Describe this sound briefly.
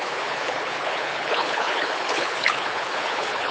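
River water rushing steadily.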